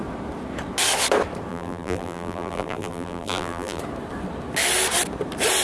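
Cordless drill boring into soft pine at a bed-frame joint for the screws of a metal L-bracket, in several short bursts of about half a second each.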